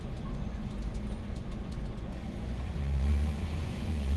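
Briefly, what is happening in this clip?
Scania N94UB bus's diesel engine running under way.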